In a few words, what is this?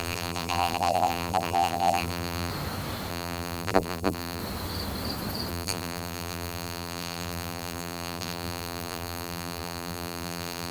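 pouring wine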